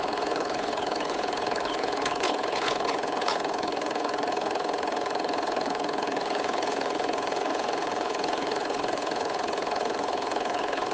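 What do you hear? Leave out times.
A steady machine-like hum made of several held tones, with scattered faint clicks.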